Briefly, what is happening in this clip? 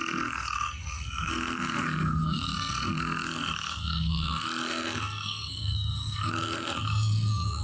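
Handheld percussion massage gun running with its head pressed against a person's back through clothing. It buzzes, and its sound rises and falls unevenly as it is pressed and moved.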